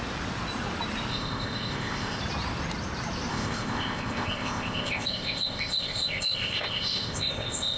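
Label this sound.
songbird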